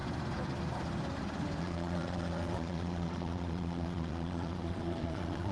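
New Hind 999 combine harvester running steadily, its engine and machinery making a loud, continuous rumble.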